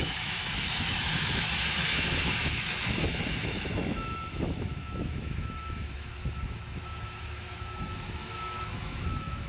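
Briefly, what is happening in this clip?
Track maintenance machine working on the ballast, its engine running with a rushing hiss.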